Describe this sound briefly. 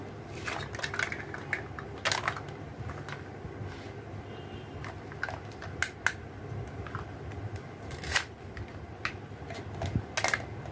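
Plastic toy fruit and vegetable pieces clicking and clacking as they are picked up, set down and knocked together, with the occasional short rip of the Velcro that holds the cut toy halves together.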